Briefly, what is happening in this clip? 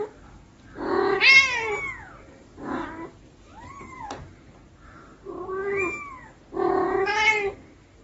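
British Shorthair cats meowing again and again: about seven drawn-out meows with gaps between them, some loud and some fainter and higher-pitched.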